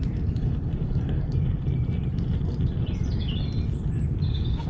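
Gas blowtorch flame hissing steadily as it heats two coins and their solder. From about three seconds in, birds chirp over it.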